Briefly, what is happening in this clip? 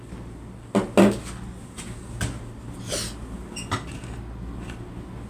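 Scattered knocks and scrapes of a wooden spatula and hands working a wok of shrimp in tomato gravy.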